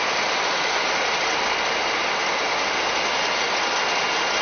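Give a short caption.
Stationary V 160-family diesel locomotives, a red DB class 218 among them, idling: a steady engine and cooling-fan noise with a faint, thin, high whine.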